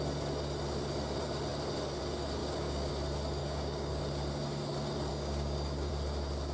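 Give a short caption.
Antonov An-12's four turboprop engines heard from inside the cockpit in flight, climbing out after takeoff.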